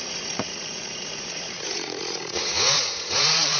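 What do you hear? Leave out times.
Two-stroke gasoline chainsaw cutting into a wooden log, its engine note dropping under load in each cut and climbing back as the bar frees, over and over.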